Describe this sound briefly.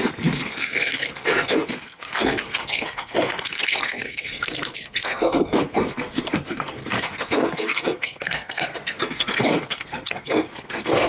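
Small plastic food packets being torn open and crinkled, in irregular crackly bursts, along with noodles being slurped and eaten from a bowl.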